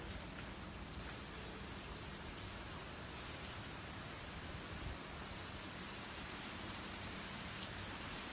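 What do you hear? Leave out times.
Insects in the orchard trees making one unbroken high-pitched drone that grows steadily louder.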